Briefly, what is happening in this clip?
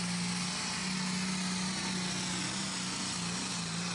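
Modified red International Harvester pulling tractor's engine at full throttle dragging a weight-transfer sled down the track, its pitch sagging slowly as the load builds.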